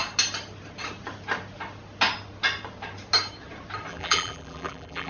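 Irregular sharp metallic clicks and clinks, roughly one every half second to second, from hand tools working at the milling machine's ram as it is screwed up on Acme-threaded lifting rods. A low steady hum runs underneath.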